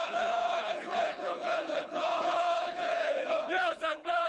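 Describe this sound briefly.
A group of men chanting loudly together in unison in repeated, shouted phrases: a men's folk chant.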